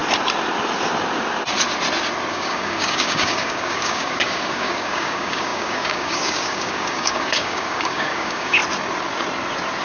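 Hands stuffing a whole fish with a seasoned paste on a woven bamboo tray: small clicks and handling noises over a steady background hiss, the two sharpest clicks near the middle and about three-quarters of the way through.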